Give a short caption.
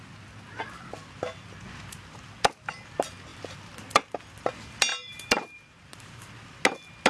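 Knife chopping lemongrass stalks on a wooden chopping block. Scattered knocks and taps come first.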